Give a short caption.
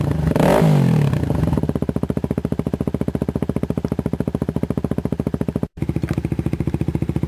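2009 Yamaha WR250X's 250 cc single-cylinder four-stroke engine breathing through a Delta Barrel 4 slip-on exhaust.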